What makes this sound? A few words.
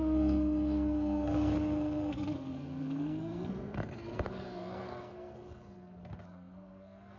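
race car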